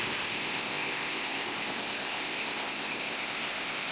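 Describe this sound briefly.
Waterfall: water cascading over rock ledges and into a rocky stream, a steady rushing noise.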